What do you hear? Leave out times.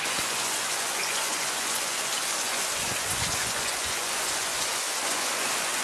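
Steady rain falling as a dense, even hiss of many drops.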